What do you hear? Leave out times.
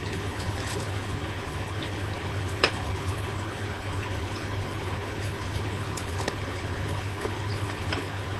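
A metal spoon clinking a few times against the air fryer basket and wings while honey glaze is spooned over them.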